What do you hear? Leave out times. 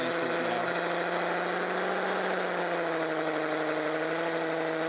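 Chicago Electric 18-volt cordless 1/2-inch hammer drill running non-stop under load, boring a masonry bit into a concrete block. Its motor whine slowly sags in pitch.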